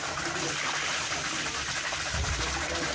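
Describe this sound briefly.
Water running and splashing steadily over a small working water wheel.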